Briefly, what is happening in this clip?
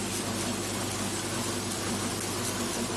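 Screw and washer assembly machine running steadily: a constant hum from its vibratory bowl feeders over a dense, fine rattle of small metal parts.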